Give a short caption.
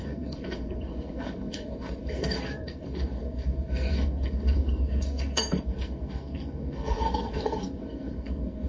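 Chopsticks tapping and scraping against a ceramic noodle bowl, with scattered small clinks.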